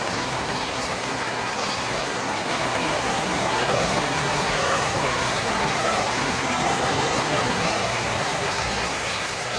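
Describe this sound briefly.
Water from a small rock-garden fountain cascading steadily into its pool, a continuous splashing rush.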